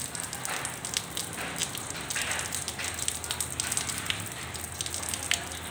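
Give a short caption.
Rain falling into a puddle on hard ground: many separate drop splashes over a steady hiss.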